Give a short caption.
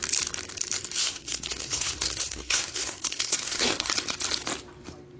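Foil trading card pack wrappers being torn open and crinkled by hand, in two bouts of dense crackling.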